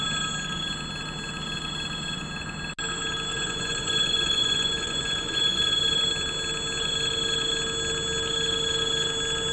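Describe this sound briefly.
Level-crossing warning bell ringing continuously with an even pulse, sounding while the crossing signal is active for an approaching train.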